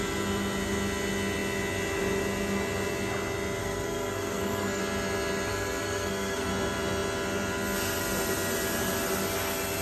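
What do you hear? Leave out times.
CNC wood router running, its HSD spindle and C-axis aggregate head spinning at about 18,000 rpm, giving a steady whine over a hum.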